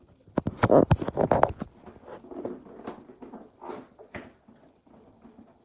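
Packing tape being picked at and ripped off a cardboard laptop box: a burst of crackling tearing about a second in, then scattered smaller scratches and rustles of fingers on the cardboard.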